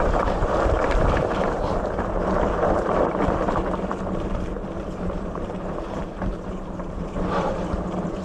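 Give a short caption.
Wind buffeting a bare, unmuffled microphone on a moving fat-tyre electric bike, mixed with tyre noise.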